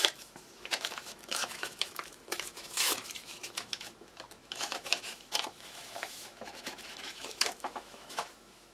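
A paper 3-in-1 tea sachet from a ration pack being handled and torn open, with irregular crinkling and tearing crackles that stop shortly before the end.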